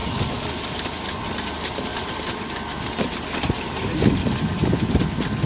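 An engine running steadily, with a rapid clicking clatter that grows louder and more uneven about two-thirds of the way in.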